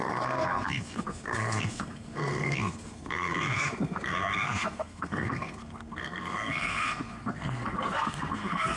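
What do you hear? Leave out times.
Kunekune pigs vocalizing close to the microphone in a series of short calls at irregular intervals.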